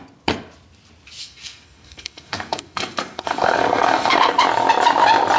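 Two sharp clicks as the router table insert is seated, then from about halfway on a continuous rattling grind of a homemade wooden gear router lift being cranked to lower the router.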